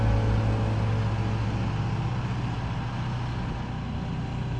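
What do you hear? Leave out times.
Mahoe Minimax portable sawmill's engine running steadily.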